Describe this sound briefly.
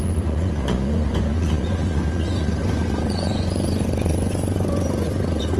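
Caterpillar 320C excavator's six-cylinder diesel engine running steadily under load as the machine moves on its tracks, with a deep, even hum.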